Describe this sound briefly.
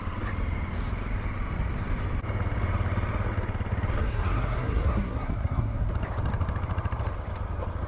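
Honda CRF250L's single-cylinder four-stroke engine running steadily while the bike rides along a dirt track.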